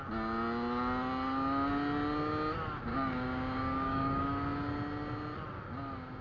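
Small two-stroke motorcycle engine accelerating through the gears. The pitch climbs steadily, then drops sharply at each of three gear changes, about half a second in, near the middle and near the end.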